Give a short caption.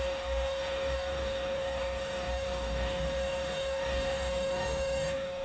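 A steady, hum-like drone from an experimental sound piece: one strong held tone with a fainter set of high, thin tones above it, over a low rumble that wavers.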